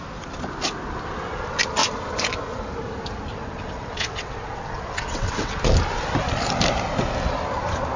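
Handling noises at an open car door: scattered light clicks and knocks, and one loud thump about five and a half seconds in as a door is opened.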